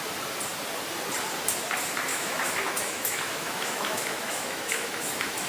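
Urumi, the flexible steel whip-sword of kalaripayattu, swung in a routine: short, sharp metallic clinks and swishes, irregular at about two or three a second, over a steady hiss.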